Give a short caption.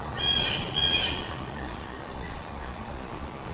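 Crow cawing.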